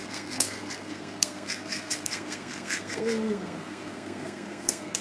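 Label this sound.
coffee beans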